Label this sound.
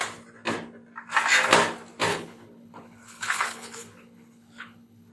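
heater casing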